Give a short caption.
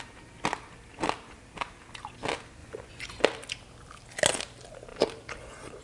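Crackling skin of oven-baked pork belly being bitten and chewed close to the microphone: a dense run of sharp, irregular crunches between the chewing.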